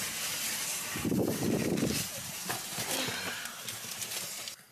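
Groceries being loaded from a shopping cart into a car's trunk: rustling and rattling, loudest a little over a second in, then dropping off sharply near the end.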